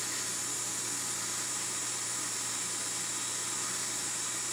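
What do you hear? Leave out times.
Steady high hiss of dental operatory equipment: the air-water spray of an Er,Cr:YSGG dental laser handpiece with suction running during soft-tissue work.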